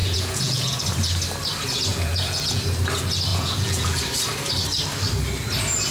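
Small birds chirping in many quick, high-pitched notes, over a low hum that comes and goes every second or so.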